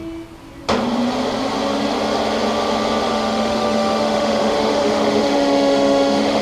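A handheld electric power tool switches on about a second in and runs at a steady speed, held against a piece of plastic water-main pipe to shape it.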